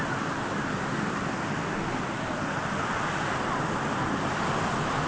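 Steady wash of small waves breaking on a sandy beach, mixed with wind on the microphone.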